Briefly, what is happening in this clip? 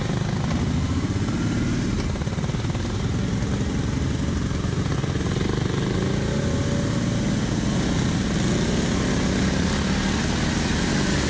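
Kawasaki KVF 750 Brute Force ATV's V-twin engine running close up while the quad rides through muddy ruts on a dirt track. The engine note rises and falls with the throttle.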